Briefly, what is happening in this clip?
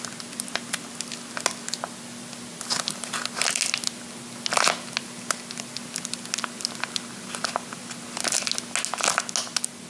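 Clear plastic bag crinkling in irregular bursts as the soft foam squishy toy sealed inside it is squeezed and turned in the hands. A faint steady low hum runs underneath.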